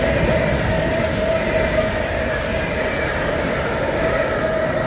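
Freight train's container flat wagons rolling past at speed: a steady rumble of steel wheels on rail, with a steady whining tone above it.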